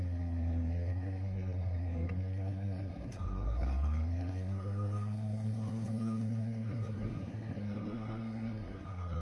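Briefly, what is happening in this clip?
Case wheel loader's diesel engine running and revving up and down as it works.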